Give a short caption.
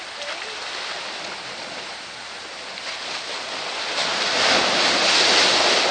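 Ocean surf washing into a rocky cove over a beach of rounded pebbles, the water rolling the stones.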